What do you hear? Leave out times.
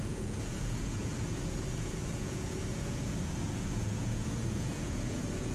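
MRAP armored truck's diesel engine running under way, with tyre and road noise on a gravel road, heard from inside the cab as a steady drone.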